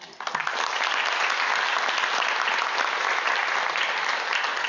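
Audience clapping, building up over about the first second, holding steady, then fading out near the end.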